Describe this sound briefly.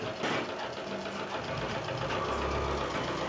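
Merritt treadle sewing machine being treadled, running with a steady, rapid, even clatter.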